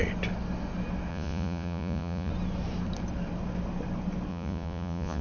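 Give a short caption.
Steady low hum.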